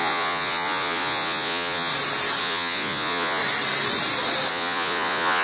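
Steady, even hiss of a sports hall's background noise during a badminton rally, with a few short sharp sounds about five and a half seconds in.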